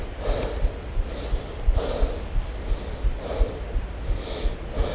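A man breathing hard and loud after heavy exertion, one heavy breath about every second and a half.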